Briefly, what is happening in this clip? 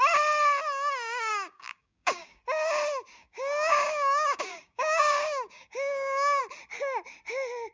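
A person crying in a run of about eight high-pitched wailing cries, each wavering in pitch.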